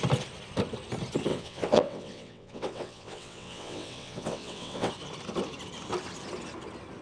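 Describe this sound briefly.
Radio-controlled monster trucks drag racing on dirt: their electric motors whine high, rising and falling with the throttle. Sharp knocks come as they hit and land off the ramps.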